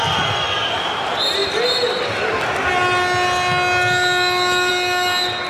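Handball game sound from a packed arena: crowd noise with a ball bouncing on the court. From about two and a half seconds in, a long steady pitched tone, like a horn, sounds over the crowd and stops abruptly just before the end.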